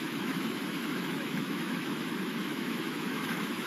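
Steady rush of a fast-flowing river running over stones.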